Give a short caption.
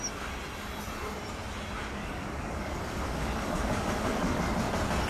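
Freight cars of a mixed manifest train rolling past close by.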